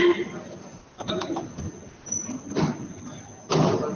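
Several sudden loud noises, the loudest just before the end, with brief indistinct voice sounds between them over a thin steady high tone.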